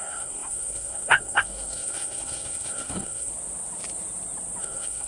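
Meerkat sentry giving its alarm call for an eagle overhead: two short, sharp, loud calls in quick succession about a second in, after a few fainter calls.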